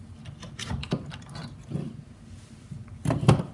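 Light clicks and knocks of a chainsaw's bar, chain and tensioner being handled, with a louder cluster of knocks a little over two and a half seconds in.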